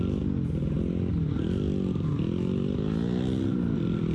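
Small single-cylinder trail motorcycle engine, heard from on board, revving up and down as the throttle is worked; its pitch dips and climbs again several times.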